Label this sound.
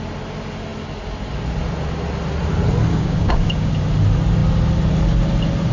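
SUV engine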